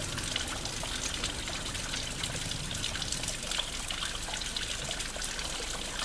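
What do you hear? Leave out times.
Water trickling and pouring steadily, a small flow running and splashing over wet stone.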